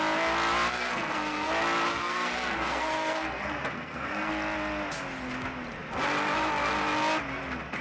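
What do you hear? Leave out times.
Rallycross race car's engine heard from inside the cockpit, driven hard round a circuit: it revs up in pitch, drops sharply at each gearchange, and climbs again, many times over.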